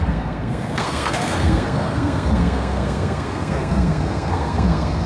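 Street traffic: a steady low rumble of cars and other vehicles, with a brief hiss about half a second in.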